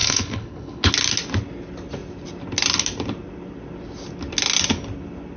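Ratchet head of a click-type torque wrench clicking in four short bursts as it tightens the bolts of a beadlock wheel's ring.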